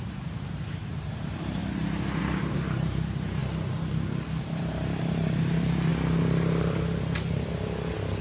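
A motor vehicle's engine running close by: a low, steady hum that swells over several seconds and eases off near the end.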